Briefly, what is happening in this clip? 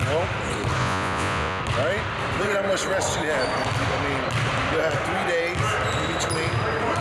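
Basketballs bouncing on a hardwood gym court, mixed with indistinct talking voices.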